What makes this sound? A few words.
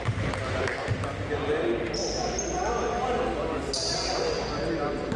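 basketball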